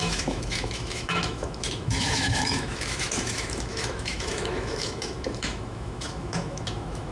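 Light clinks and clicks of a small pot and a metal pan being handled, with short rustles, as a gloved hand picks out pieces of fried bread and lays them on a dish of yogurt-covered chickpeas. A longer rustle comes about two seconds in and again near the end.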